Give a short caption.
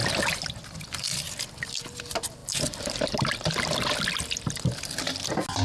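Water splashing and dripping in a large metal basin as lemongrass stalks and peeled onions are washed by hand, in irregular bursts with a few sharp knocks.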